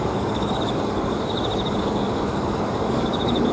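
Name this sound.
insect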